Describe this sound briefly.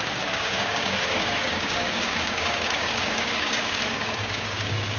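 Märklin H0 model trains running on the layout: a steady rolling hiss with faint ticking from the wheels on the track.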